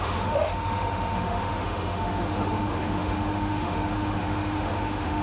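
Fire tanker truck's engine running at a steady speed, a constant drone with no change in pitch.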